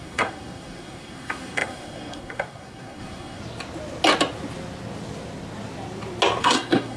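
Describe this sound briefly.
Scattered metallic clicks and clinks from a socket wrench working the mounting bolt of a motorcycle voltage regulator.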